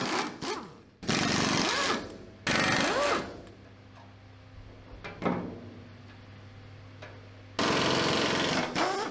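Handheld pneumatic air tool hammering against bolts on the tank's steel hull deck, in about four bursts of half a second to a second each with quieter pauses between.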